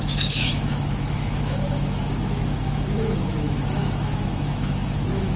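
A metal spoon clicks sharply two or three times against a small clay pot as spice powders are stirred into diced potato, the loudest click about half a second in. A steady low hum runs underneath.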